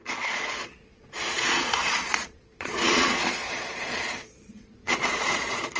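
Wet opal rubs sliding and scraping on the bottom of a plastic tub, in four scraping strokes of one to two seconds each with short pauses between.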